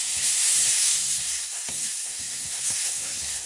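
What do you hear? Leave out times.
Julienned vegetables and mung bean sprouts sizzling in a nonstick frying pan as it is tossed.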